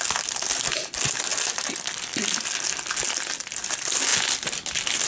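Clear plastic packaging crinkling continuously as a rolled diamond painting canvas inside its plastic sleeve is handled and lifted.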